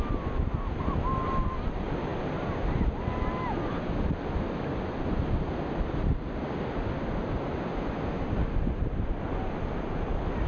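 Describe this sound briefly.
Ocean surf and wind buffeting the microphone, a steady noisy wash.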